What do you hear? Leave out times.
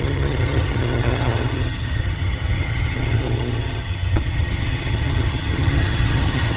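Kawasaki KLX 300 dirt bike's single-cylinder four-stroke engine running under way on a rough trail, its revs rising and falling repeatedly as the rider works the throttle.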